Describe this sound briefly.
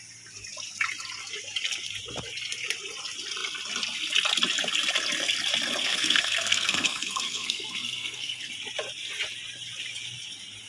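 Water running in a hydroponic nursery tray: trickling from a perforated PVC feed pipe across the shallow tray and splashing down the drain pipe into the reservoir tank below.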